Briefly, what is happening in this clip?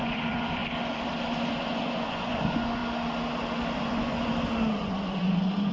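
Electric motor and jet pump of an RC jet boat running under throttle, heard from on board, with water rushing and spraying past the hull.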